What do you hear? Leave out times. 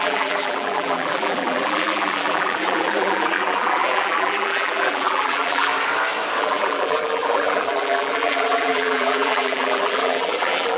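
Race car engines running on the track, their pitch rising and falling again and again as the cars accelerate and lift.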